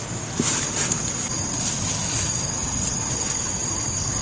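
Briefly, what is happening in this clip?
Dry straw and grass rustling as it is pulled up and stuffed into a sack.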